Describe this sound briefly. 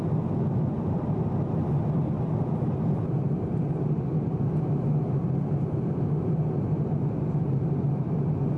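Airbus A350 passenger cabin noise in cruise flight: a steady, loud rumble and rush of engines and airflow.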